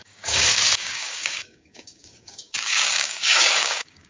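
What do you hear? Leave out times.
Kitchen prep sounds around a glass mixing bowl and a metal spoon.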